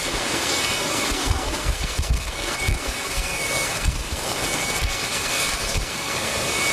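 Boeing 767 freighter's jet engines running with a steady high whine over a broad rush as the aircraft taxis. Wind buffets the microphone in irregular low rumbles.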